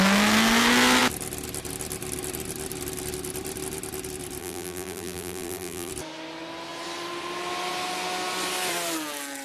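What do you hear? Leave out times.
Motorcycle engine accelerating through the gears.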